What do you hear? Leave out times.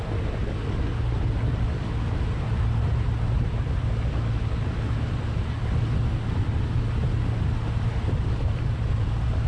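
Fishing boat's engine running steadily with a low drone, and wind buffeting the microphone as the boat moves through the water.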